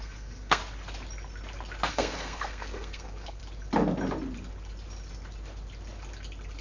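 Water running and splashing in a small bathroom, broken by four sharp knocks: one at the start, a loud one about half a second in, and two more with short splashy tails near two and four seconds in.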